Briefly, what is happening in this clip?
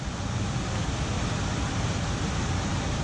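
Steady rush of water pumped up the sloped surface of a FlowRider surf simulator, forming its standing wave.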